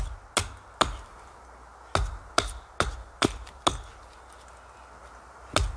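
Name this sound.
hatchet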